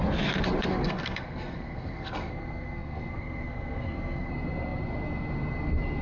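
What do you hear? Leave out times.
Dubai Metro train standing at a station: the steady low hum of the car's equipment.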